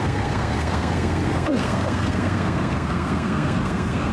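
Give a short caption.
Road traffic.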